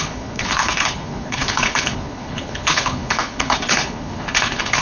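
Typing on a computer keyboard: irregular bursts of quick keystroke clicks with short pauses between them.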